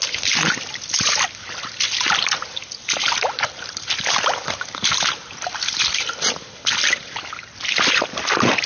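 Footsteps in rubber boots wading through shallow water on a flooded track, each step sloshing and splashing, about one or two steps a second.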